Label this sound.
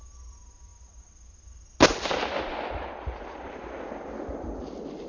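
rifle shot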